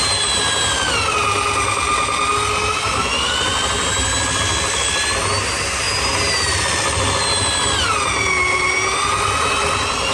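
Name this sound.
electric drill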